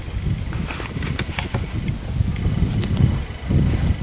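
Wind rumbling on the camera microphone, with a few faint scattered clicks.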